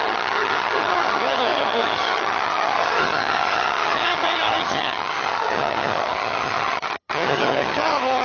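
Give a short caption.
Arena crowd noise with the thuds of wrestlers' bodies slamming onto the ring mat.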